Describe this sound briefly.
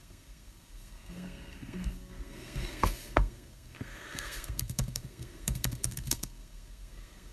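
Typing on a keyboard.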